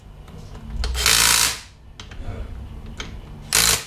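Cordless power driver running in the small cam-sprocket bolts in three short runs, the one about a second in the longest.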